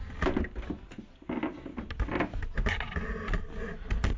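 A large cardboard box being handled and shifted about: a run of irregular knocks, bumps and scrapes.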